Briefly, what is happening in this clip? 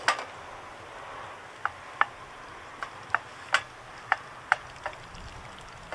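About a dozen short, sharp clicks and knocks at uneven intervals over a faint steady hiss.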